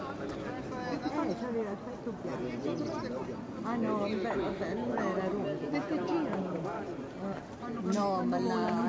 Orvieto, chiacchiere di fronte al duomo
Sundown gives the facade of Orvieto dome its final splendour. People get together at aperetivo time to chatter and look at this bewildering beauty.